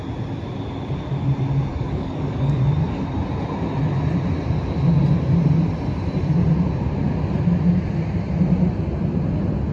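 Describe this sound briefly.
Siemens Combino low-floor trams (Rheinbahn NF8U) running past on the track: rumble of wheels on rails and traction equipment.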